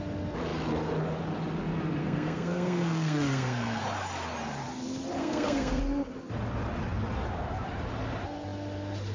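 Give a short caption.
Sports car engines running hard at high speed.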